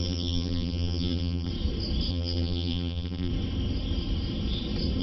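Wire whisk stirring dry flour in a plastic tub: a soft, continuous scratching and rustling. A steady high-pitched background hiss and a low hum run underneath.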